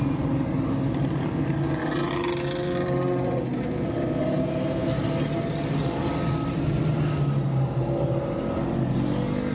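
A pack of motorcycles riding past, engines revving, their pitch rising and falling, heard from inside a car.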